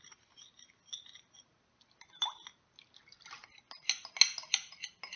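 Seasoning liquid of soy sauce, mirin and sugar poured from a glass bowl into a stainless steel pot of shrimp and stock, dripping, with light clinks of glass and metal that gather near the end, the sharpest one just before the end.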